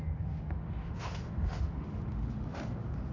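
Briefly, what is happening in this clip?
Footsteps walking over dry grass and wood-chip mulch.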